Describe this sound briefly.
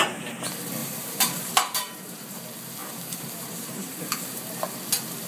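Eggs and fried rice frying with a steady sizzle on a hibachi steel griddle, while metal spatulas scrape and clack against the plate.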